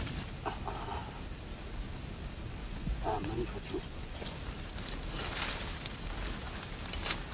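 A steady, high-pitched insect chorus shrills without a break, with a few quiet voices heard faintly about three seconds in.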